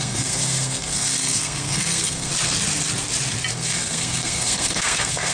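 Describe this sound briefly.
Soft rustling of a plastic bag and gloved hands as spice paste is smeared over a whole fish, with a few faint clicks over a steady low hum and hiss.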